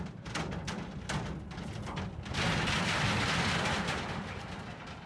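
Vehicles crossing the bridge overhead: a run of knocks and clatter, then a loud rumbling rush from about two and a half seconds in that slowly fades away.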